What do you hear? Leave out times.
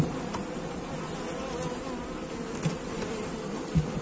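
Honeybees humming steadily over an open hive, with a few short wooden knocks as the hive frames are gripped and slid along the box.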